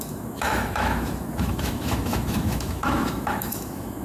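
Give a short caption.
Irregular clicks and knocks of a microwave oven control board's hard plastic case and hand tools being handled and fitted together on a workbench.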